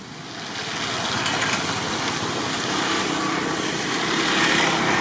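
A motor engine passing by: a steady mechanical hum that swells over a few seconds and eases off near the end.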